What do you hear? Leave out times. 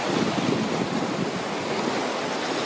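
Storm surf on the Black Sea: waves breaking and washing in against a concrete shore and breakwater, a steady rushing wash, with some wind on the microphone.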